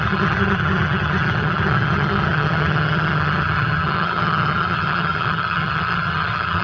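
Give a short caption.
A multirotor drone's electric motors and propellers running steadily at a constant pitch, heard close up through the camera it carries.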